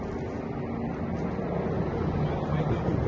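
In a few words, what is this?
engine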